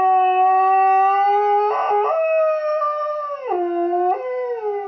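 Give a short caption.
Collie–Australian shepherd mix dog howling in one long, loud howl.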